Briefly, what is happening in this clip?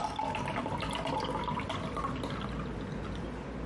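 Carbonated orange soda poured from a can into a glass tumbler: liquid splashing and fizzing, with crackling bubble pops, and the pitch of the fill rising as the glass fills.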